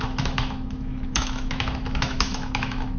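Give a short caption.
Typing on a computer keyboard: quick runs of key clicks broken by a few short pauses.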